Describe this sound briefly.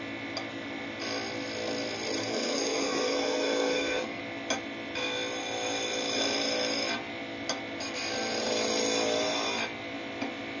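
A wood lathe runs with a steady hum while a hand-held turning chisel cuts into the spinning wooden blank, making a scraping hiss.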